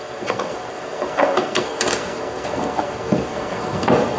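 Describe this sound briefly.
Plastic door-panel trim on a GMC Sierra pickup being handled and pressed into place: a scattered series of clicks and knocks.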